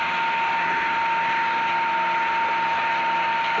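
Built-in label printer on a weighing scale's indicator printing and feeding a sticker: a steady mechanical whir with a constant whine, over a continuous background hiss.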